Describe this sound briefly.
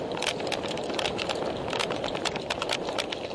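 Running footsteps over dry leaves and dirt, with gear rattling and knocking against the body and many irregular sharp clicks.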